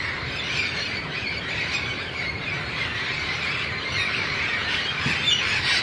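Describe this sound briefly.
A large flock of wild parrots calling all at once: a dense, continuous chorus of overlapping shrill squawks.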